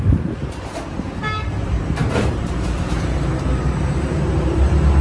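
Street traffic running past, with a short car-horn toot about a second in and a vehicle engine rumbling louder toward the end. A few sharp clinks sound over it.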